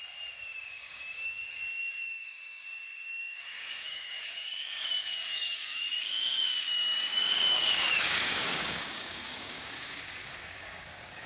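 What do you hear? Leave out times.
Lockheed Martin F-35A Lightning II flying low overhead, its Pratt & Whitney F135 turbofan giving a high, steady whine over a roar.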